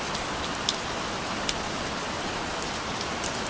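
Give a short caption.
Steady rain falling: an even hiss with scattered sharp drop ticks throughout.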